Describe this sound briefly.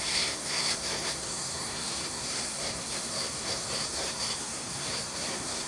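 Electric nail drill running with a cone-shaped bit worked along the nail's sidewalls and cuticle line to clear dead cuticle skin.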